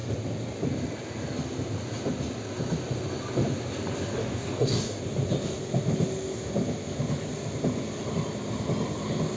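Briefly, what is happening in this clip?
Passenger train running, heard from inside the carriage.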